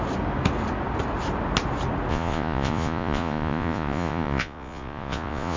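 A deck of oracle cards being shuffled by hand: soft, irregular flicks and snaps of card against card, with a couple of sharper clicks, over steady background noise.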